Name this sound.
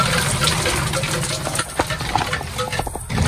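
rain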